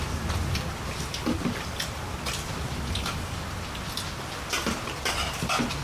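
Scattered small clicks and taps of a meal being eaten at a table: plates, bowls and a spoon being handled, over a low steady hum.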